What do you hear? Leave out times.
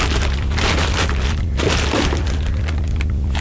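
Plastic packaging crinkling and rustling as a parcel is handled.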